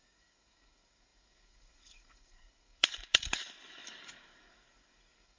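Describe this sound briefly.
Shotgun fire at ducks.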